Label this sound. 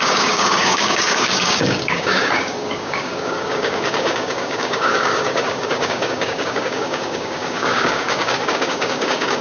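shaving brush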